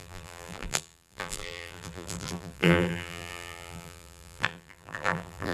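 Raymarine ST4000+ autopilot drive gearbox given brief bursts of power, its small motor and plastic planetary gears clattering and clicking, with a louder noisy burst about two and a half seconds in. It is the gearbox the owner finds noisy.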